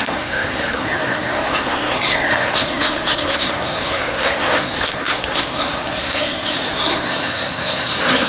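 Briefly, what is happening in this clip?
Squid and green onions sizzling in a metal pan over a wood fire.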